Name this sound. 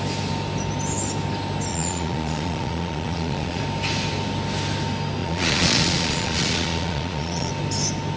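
machine hum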